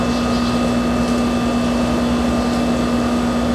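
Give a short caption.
Steady electrical hum with a constant low tone and an even hiss underneath, unchanging throughout.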